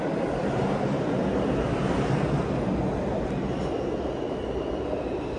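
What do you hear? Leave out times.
New York City Subway R142 train arriving along the platform and slowing down. A steady, loud rumble of wheels on the rails runs through it.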